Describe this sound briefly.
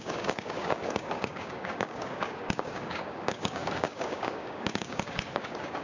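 Fireworks display: a rapid, irregular run of shell bursts and pops.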